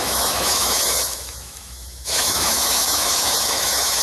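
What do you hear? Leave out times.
Hot aluminum casting plunged into a bucket of water, sizzling and hissing as the water flashes to steam against the metal.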